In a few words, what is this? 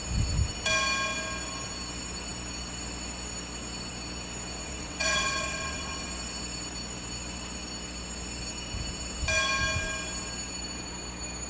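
bell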